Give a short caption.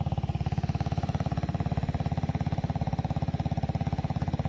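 Small tour boat's engine running steadily at cruising speed.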